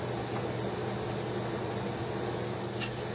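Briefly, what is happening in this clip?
Lampworking torch flame hissing steadily over a constant low hum.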